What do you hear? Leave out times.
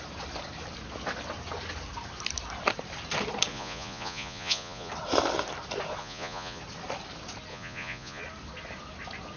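Birds calling in the background.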